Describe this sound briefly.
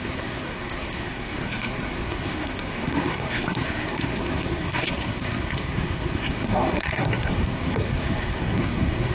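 Small campfire of dry twigs catching and burning.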